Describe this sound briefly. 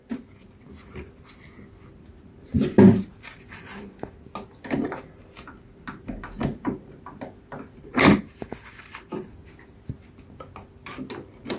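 Metal parts and pliers knocking and clicking at the back gear of a Mellor lathe headstock as it is handled.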